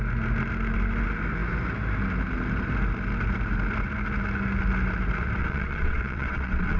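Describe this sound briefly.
Snowmobile engine running steadily while the sled travels over snow.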